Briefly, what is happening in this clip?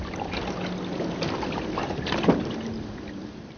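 Water sloshing and the sea rushing past a sailing yacht's hull.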